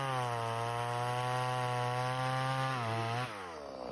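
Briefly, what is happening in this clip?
Stihl MS170 two-stroke chainsaw, fitted with an aftermarket HIPA carburetor, cutting through a dead fir log.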